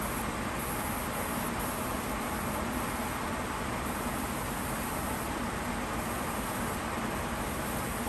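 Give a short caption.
Steady, unbroken rush of air in a Cerakote spray booth, from the booth's ventilation and the compressed-air spray gun, with a low hum underneath.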